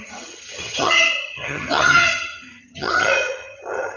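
A dog whining in a series of short high-pitched cries, about one a second, each rising at its start.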